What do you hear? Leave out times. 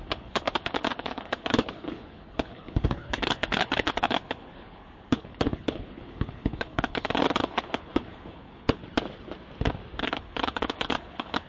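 Aerial fireworks display: shells bursting in a rapid, continuous string of sharp bangs, with bouts of crackling.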